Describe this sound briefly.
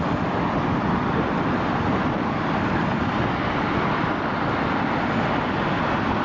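Steady traffic noise: an even, unbroken roar of passing vehicles, with no single event standing out.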